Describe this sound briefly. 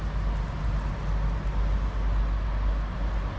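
Steady low rumble of outdoor noise.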